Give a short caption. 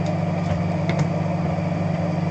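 Steady low hum of room tone, with a few faint clicks of cards and plastic card holders being handled.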